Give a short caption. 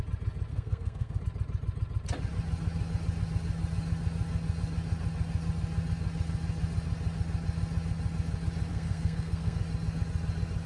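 Engine running at a steady speed, an even low pulsing throughout.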